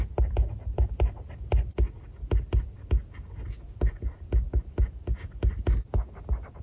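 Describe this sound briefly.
Hard stylus tip tapping and scratching on a tablet's glass screen while writing Chinese characters: a quick run of small clicks from the pen strokes.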